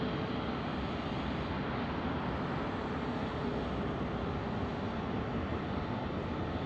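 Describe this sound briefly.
Airbus A350-900's Rolls-Royce Trent XWB turbofan engines running at taxi power: a steady jet rush that eases a little as the airliner taxis past.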